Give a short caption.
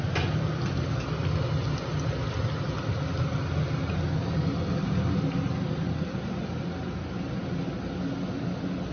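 Malpua batter deep-frying in oil in an iron kadhai: steady sizzling over a low running hum.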